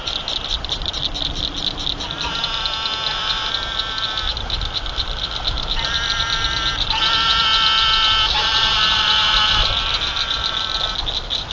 Bleaters and Clickers, Huntsville, TX, USA - Lakeside Frogs
Some of the amazing sounds we heard while hiking the Lone Star Trail through Sam Houston National Forest. It turned out to be a pretty challenging day for my gear with some pretty fierce wind penetrating my D50's Rycote windscreen and muddling up my recording a bit.
I was crouching in a bog-like area near the lake, listening to distant toads, when some much closer frogs and toads erupted with mass calls. The air traffic is pretty constant in this area but otherwise, I found the virtual silence I was looking for that day; a brief reprieve from the sometimes oppressive sounds of living in inner city Houston.
Recorded with a Sony PCM D50 and inadequate wind protection!